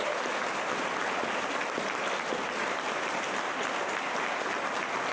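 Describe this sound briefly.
Applause.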